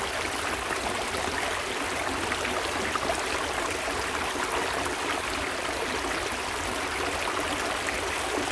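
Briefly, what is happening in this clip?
Waterfall and river water rushing steadily, an even, unbroken hiss.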